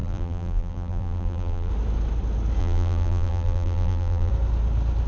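Semi-truck's diesel engine running with road noise, heard inside the cab while driving: a steady low rumble that grows a little louder about halfway through.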